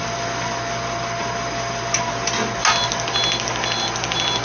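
SmartLipo Triplex laser console running with a steady hum and tones, then short high beeps repeating about twice a second from a little past the middle, as laser energy is fired into the fat layer. A sharp pop about three seconds in, like the popping that the laser makes as it melts fat.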